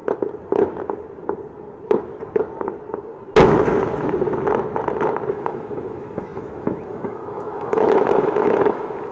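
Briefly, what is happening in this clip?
Aerial firework shells bursting, a string of sharp booms at uneven intervals.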